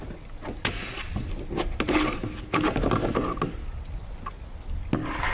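Knocks and clatter of plastic drain pipe being handled and fitted into a tank cap, with a sharp knock about half a second in, a run of smaller knocks and scrapes in the middle, and another sharp knock near the end.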